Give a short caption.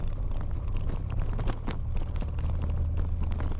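Honda XL700V Transalp's V-twin engine running under way on a gravel track, its low drone swelling and easing as the throttle changes, over a constant rattle of small knocks and jolts.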